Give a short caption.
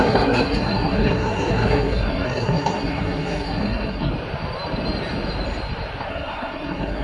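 Kobelco SK500LC tracked excavator on the move, its steel tracks squealing and clanking under the diesel engine noise.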